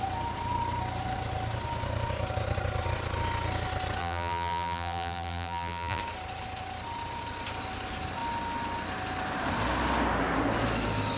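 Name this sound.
ambulance siren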